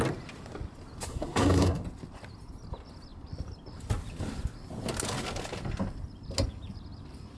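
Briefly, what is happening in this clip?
Rustling and a few knocks of storage boxes being shifted in a van's cargo area.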